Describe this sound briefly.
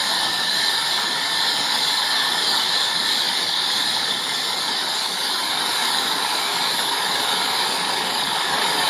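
Eurocopter EC135 medical helicopter's twin turbine engines running at ground idle, a steady high-pitched whine.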